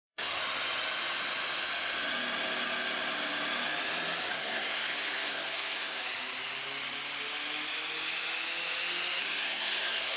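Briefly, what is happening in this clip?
Turbocharged Lada Kalina's engine, fitted with an IHI VF35/43 turbocharger, making a power run on a chassis dynamometer.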